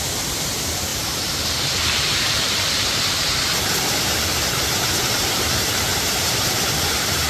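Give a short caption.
Water of the Töss river cascading over limestone ledges into a pool: a steady rushing and splashing.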